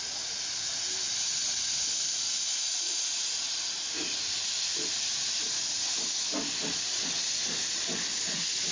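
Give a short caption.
Narrow-gauge Mallet tank steam locomotive 99 5901 pulling away with its cylinder drain cocks open: a loud, steady hiss of escaping steam.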